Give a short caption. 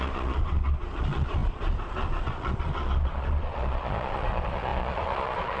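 Steam-hauled train approaching in the distance.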